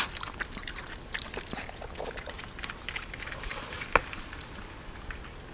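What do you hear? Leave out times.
Small maltipoo dog crunching and chewing dry food from a plastic bowl, with sharp irregular crunches.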